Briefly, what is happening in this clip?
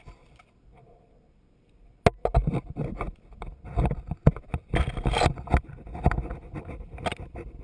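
Close rustling, scraping and clattering of a paintball player's gear and the surrounding brush against a helmet-mounted camera, in two long loud stretches with a few sharp cracks.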